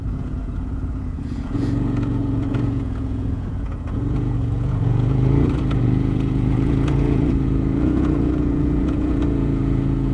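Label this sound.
motorcycle engine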